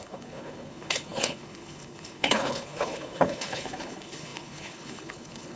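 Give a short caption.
Fried rice being stirred in a pot as cashews are added, over a faint sizzle. Scattered soft scrapes and clicks.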